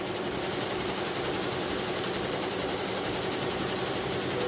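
Multi-needle embroidery machines running with a steady mechanical hum.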